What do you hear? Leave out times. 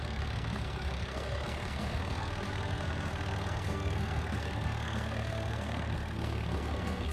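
John Deere 8R tractor's diesel engine running steadily at low revs, with no revving, as the tractor crawls over the muddy track.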